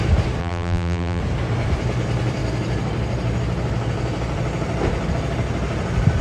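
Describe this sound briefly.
Heavy machinery running steadily with a strong low hum.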